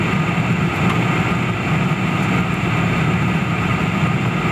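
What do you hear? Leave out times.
Steady cabin noise of a Boeing 747-400 on approach, heard from a window seat beside the wing: its General Electric CF6 turbofans and the rushing air blend into a loud, even, deep rumble.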